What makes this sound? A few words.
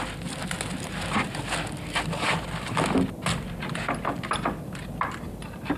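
handling noise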